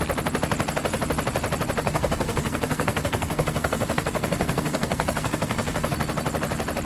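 Helicopter rotor chop: fast, even blade beats over a steady low engine drone, easing off slightly near the end.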